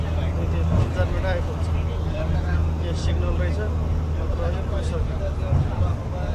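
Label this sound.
bus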